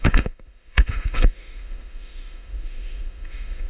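Several sharp knocks and bumps against wood as the climber's hands, body and camera strike the strangler fig's roots while climbing: two close together about a third of a second in, then two more around one and one-and-a-half seconds, over low rumbling handling noise.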